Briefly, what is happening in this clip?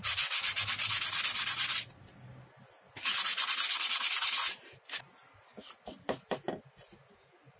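Cloth rubbing finish into a wooden saw handle.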